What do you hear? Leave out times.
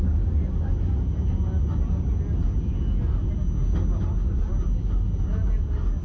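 Ride inside a low-floor electric tram: a loud, steady low rumble with a faint steady high whine.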